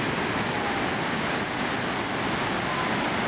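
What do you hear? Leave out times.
Cascata delle Marmore waterfall.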